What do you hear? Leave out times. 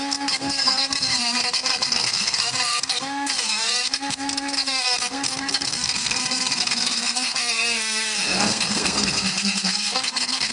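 Small handheld power saw running at high speed, cutting into the plastic housing of a tailgate latch. Its whine sags in pitch each time the blade bites and recovers between cuts.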